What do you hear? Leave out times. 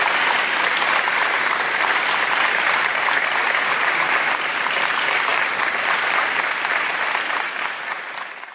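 Audience applauding.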